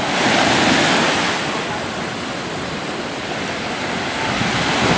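Ocean surf breaking and washing up the sand at the water's edge, swelling with a breaking wave about half a second in and again near the end.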